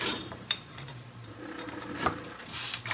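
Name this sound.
starter housing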